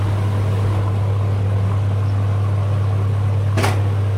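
A loud, steady low hum with no change in pitch, and a single sharp click near the end.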